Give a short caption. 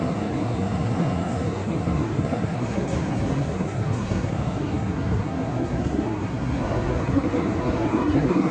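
MTR M-Train electric multiple unit running, heard from inside the carriage: a steady rumble of wheels and running gear.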